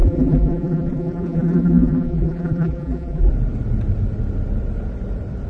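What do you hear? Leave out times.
BMW car driving, with engine and road noise heard from inside the cabin.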